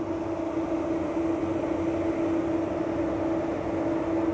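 Delta PAG brushless electric radiator cooling fan running steadily at operating speed, a constant hum over a rush of moving air. It is drawing about 12.5 amps and moving around 3,000 CFM.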